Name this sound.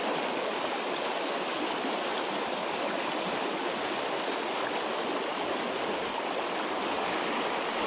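river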